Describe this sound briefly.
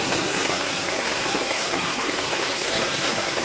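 Breadcrumb-coated banana fritter deep-frying in hot oil in a wok: a steady sizzling hiss.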